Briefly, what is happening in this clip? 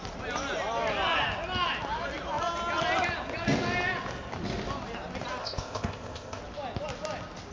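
Football being kicked and bouncing on a hard outdoor court in sharp knocks, under players' shouting voices.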